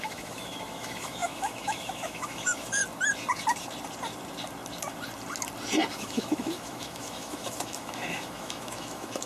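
Havanese puppies whimpering in a run of short, high squeaks, then one louder, sharp yelp about five and a half seconds in, followed by a few short cries.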